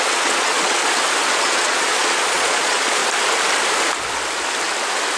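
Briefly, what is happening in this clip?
Shallow river running over a stony bed: a steady rush of moving water, its level shifting slightly a few times.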